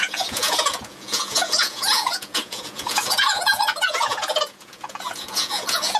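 A man's repeated pained cries and yells as another man's fists thump rapidly on his shoulder, with a short lull a little before 4.5 seconds in.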